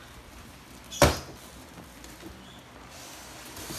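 Cardboard box flaps being pulled open, with one sharp thump of cardboard about a second in and faint rustling afterwards.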